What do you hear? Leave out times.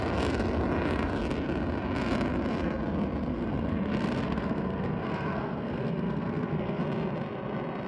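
Fighter jet flying past.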